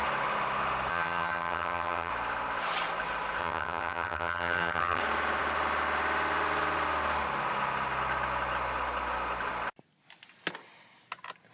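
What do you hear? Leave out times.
Car engine running by itself at a fast cold-start idle of about 2,000 rpm at −34 °C, with no throttle applied, heard from inside the cabin.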